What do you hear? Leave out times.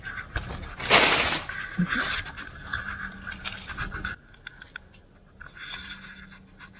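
Sunflower seeds rattling and scraping against the stone slab as chipmunks scrabble through the seed pile, in irregular clicking bursts.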